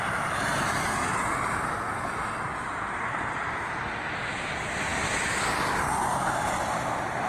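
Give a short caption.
Steady road and engine rumble heard from inside a moving car's cabin. After a sudden cut, quieter traffic noise follows.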